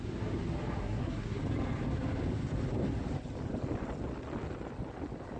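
Wind buffeting the microphone over a low, steady rumble of city traffic.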